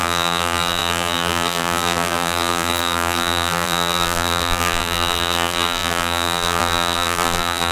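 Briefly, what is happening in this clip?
Steady monsoon rain falling on foliage and grass.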